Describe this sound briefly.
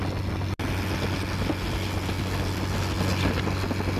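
Small boat engine running steadily at constant speed, a low even drone with wind and water noise over it.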